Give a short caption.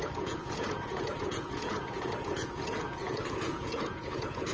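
Yuanhan YH-S01 automatic wire cutting, stripping and double-end crimping machine running: a steady, rapid mechanical clatter of clicks and knocks from its feed, cutter and crimping presses.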